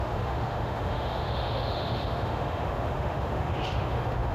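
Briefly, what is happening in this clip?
Small wild birds calling in woodland.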